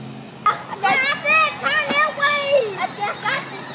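Children's high-pitched voices calling out and shouting for about three seconds, starting just after a sharp click about two-thirds of a second in.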